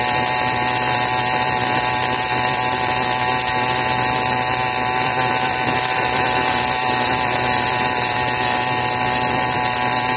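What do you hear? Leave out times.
Wildcat PK80 80cc two-stroke bicycle engine running at a steady buzzing cruise.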